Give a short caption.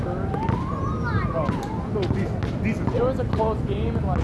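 Basketball bouncing on an asphalt court.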